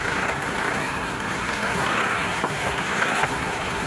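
Force Gurkha's diesel engine running steadily at low revs close by, with a few short clicks over it.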